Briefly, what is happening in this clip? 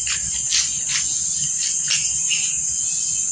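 Steady high-pitched insect chirring, with scattered light clicks and taps over it.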